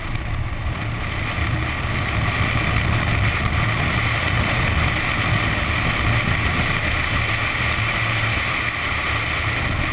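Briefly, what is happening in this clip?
Wind buffeting and tyre spray from a Nissan 370Z driven hard on a soaking wet track, picked up by a camera mounted outside the car.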